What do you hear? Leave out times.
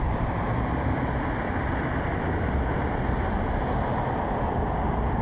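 Kawasaki Versys 650 parallel-twin motorcycle riding along, its steady engine hum under loud wind rush on the microphone.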